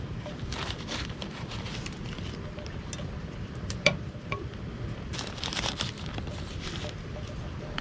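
Plastic packaging crinkling and rustling as it is handled, with scattered small clicks and one sharper tap about three and a half seconds in.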